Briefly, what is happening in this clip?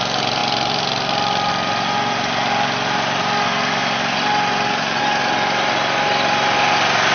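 Small engine of a ride-on infield groomer running steadily as it tows a drag mat across the infield clay.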